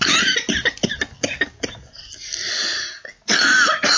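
A girl's wordless vocal sounds: a run of short, sharp breathy bursts, a soft breathy hiss in the middle, and a louder voiced sound with a gliding pitch near the end.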